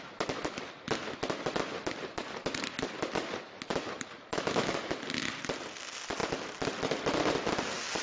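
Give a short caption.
Consumer firework cakes firing in rapid succession: a dense run of sharp launch thumps, bangs and pops.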